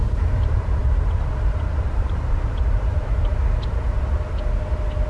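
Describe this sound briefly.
Boeing 737 jet engines at high thrust as the airliner rolls away down the runway on its takeoff run: a deep rumble with a faint steady whine, slowly fading as it recedes.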